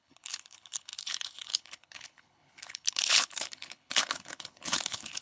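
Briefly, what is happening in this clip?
Foil wrapper of an Upper Deck hockey card pack being torn open and crinkled as the cards are pulled out.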